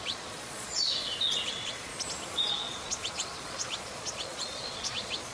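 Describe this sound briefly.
Small pet birds chirping and calling over and over in short, high calls.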